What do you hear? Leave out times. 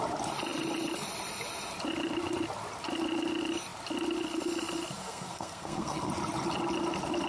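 Scuba regulator breathing underwater.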